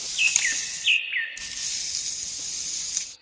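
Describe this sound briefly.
Thin wooden stick scratching a line through sand, a steady hiss broken by a few short pauses, with several short falling bird chirps.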